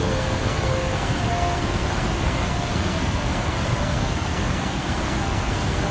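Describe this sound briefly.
A waterfall where a wide river cascades over rock ledges, giving a steady, unbroken rush of falling water.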